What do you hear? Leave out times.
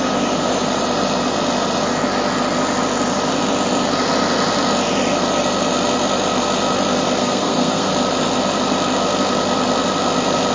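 Countertop blender's electric motor running at speed, churning milk with instant coffee and Nesquik powder.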